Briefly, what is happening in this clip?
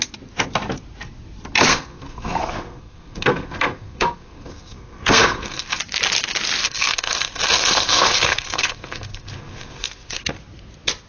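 Plastic and metal parts of a 4moms Mamaroo baby rocker being handled and fitted together: scattered sharp clicks and knocks, with several stretches of rustling and tearing noise.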